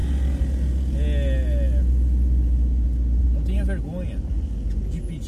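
Low, steady engine and road rumble inside a school van's cabin while driving; the rumble drops away about three and a half seconds in as the van eases off.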